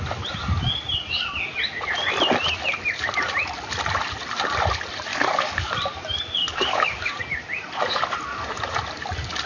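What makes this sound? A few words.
bird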